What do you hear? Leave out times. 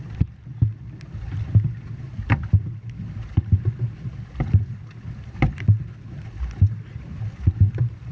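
Dragon boat crew paddling together.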